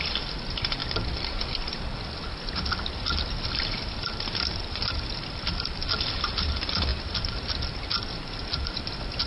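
Mourning dove pecking through seed on a wooden platform feeder: a run of quick, irregular small clicks and taps as its bill picks at the shells, over a steady faint hiss.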